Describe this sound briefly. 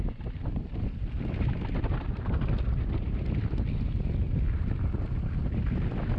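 Wind buffeting the microphone of a body-mounted action camera on a mountain bike at speed, under a constant clatter of knocks as the tyres run over loose rock and gravel and the bike rattles.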